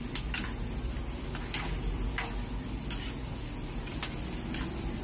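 Metal spatula stirring chop suey vegetables in a metal wok, with short scrapes and knocks against the pan about every half second to second over a steady sizzle of the nearly cooked vegetables.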